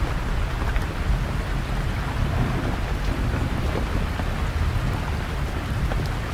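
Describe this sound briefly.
Heavy rain falling steadily on a canvas tent, with deep distant thunder low underneath.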